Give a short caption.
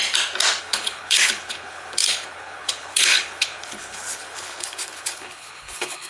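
Irregular metallic clicks and taps from bolts, nuts and a wrench as hardware is fitted and tightened in a plywood jig with aluminium rails.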